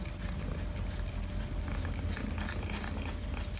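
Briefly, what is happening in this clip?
Two British Shorthair cats licking a frozen tuna-brine ice lolly.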